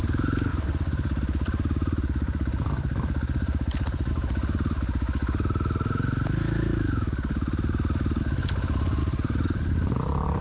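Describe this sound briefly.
Enduro motorcycle engine being ridden.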